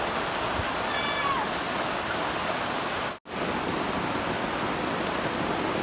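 Heavy rain falling steadily onto shallow floodwater and wet mud: a dense, even hiss that cuts out for an instant about three seconds in.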